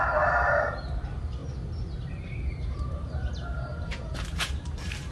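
Rooster crowing: the end of a long crow that stops about half a second in. A few light clicks follow near the end.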